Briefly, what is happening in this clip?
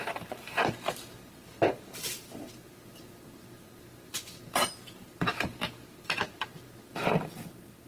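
A small kitchen knife scraping and tapping against garlic cloves and a plastic cutting board as the papery skins are peeled off. It makes an irregular run of soft clicks and scratches.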